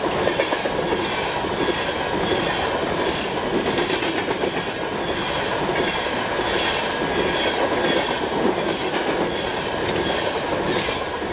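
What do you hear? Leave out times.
Coal train hopper cars rolling past at speed.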